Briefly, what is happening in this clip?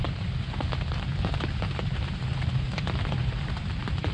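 Rain falling on the fabric of a pop-up ground blind: irregular drops ticking on the fabric over a steady low rumble.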